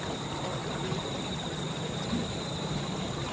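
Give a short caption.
Steady outdoor background noise.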